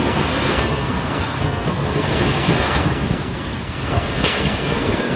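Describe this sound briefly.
A freight train's container flat wagons rolling past close by with a steady rumble. Sharp wheel clicks over rail joints come a few times, under a faint high wheel squeal.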